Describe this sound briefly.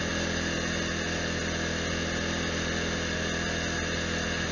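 Lawn tractor's engine running at a steady, unchanging speed while the tractor drives along, a constant hum with no change in pitch or level.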